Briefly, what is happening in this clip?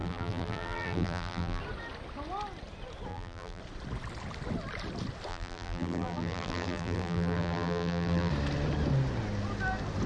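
Water sloshing and splashing around an action camera held at the surface, with distant voices.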